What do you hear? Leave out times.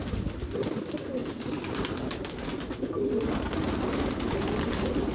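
Many domestic pigeons cooing together in a low, wavering murmur.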